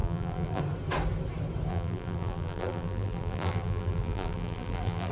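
Inside a Fuxing CR400AF-A high-speed train carriage: a steady low rumble, broken by several sharp knocks and clicks, the loudest about three and a half seconds in.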